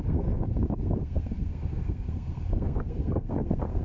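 Wind buffeting the phone's microphone in uneven gusts, over the distant running of a combine harvester cutting wheat.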